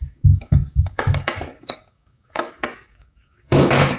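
Handling noise: a quick, irregular run of light clicks and knocks, then two single taps and a sharper knock near the end.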